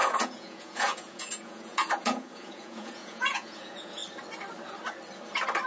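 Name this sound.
tools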